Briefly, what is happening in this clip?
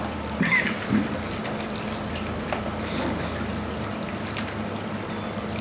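Steady trickle of water.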